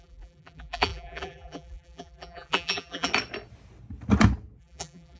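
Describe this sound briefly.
A run of sharp, irregular clicks, clinks and knocks from making a capsule espresso: a porcelain cup and saucer being handled and set down, aluminium Nespresso capsules taken from a clear plastic box, and the capsule machine's lid lever clicked open and shut.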